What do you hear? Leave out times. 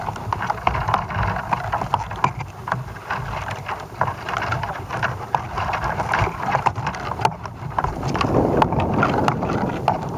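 Irregular clicks and knocks from a camera payload in its plastic housing as it sways and turns on a balloon tether, over a steady rush of wind on the microphone.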